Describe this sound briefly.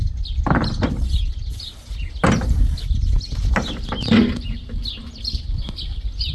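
Stones being gathered and tossed into a tractor trailer: a string of irregular hard knocks and clatters, about ten in all, under birds chirping steadily.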